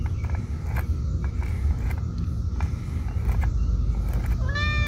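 Domestic cat gives one short meow that rises and falls, near the end, while a grooming brush is being drawn through its fur. Under it, faint ticks from the brushing and a low steady hum.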